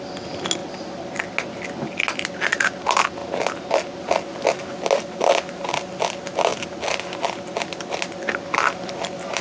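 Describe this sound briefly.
Teeth biting and crunching dry lumps of edible clay (nkomatt) close to the microphone.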